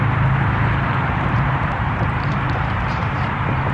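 Church bells ringing for the hour, heard as a steady low ringing over background noise.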